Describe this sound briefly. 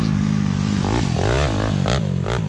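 Off-road motorcycle engines revving up and down again and again over a steady low engine drone, with scattered clatter.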